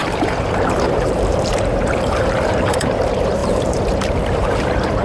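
Steady noise of running, sloshing water, with a couple of sharp clicks partway through.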